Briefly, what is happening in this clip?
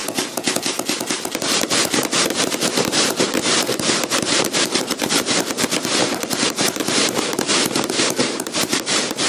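Vivid Pyrotechnics Terminal Velocity, a 164-shot 25 mm firework cake, firing in rapid succession: a dense, unbroken run of shots and bursts.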